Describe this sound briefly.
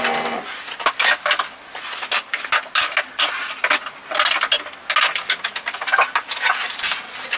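A gravity-feed spray gun run on compressed air hisses as it sprays paint, in bursts at each pull of the trigger.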